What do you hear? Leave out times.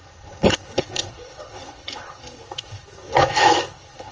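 Chef's knife slicing through a seitan roast on a wooden cutting board: soft sawing strokes and light taps of the blade.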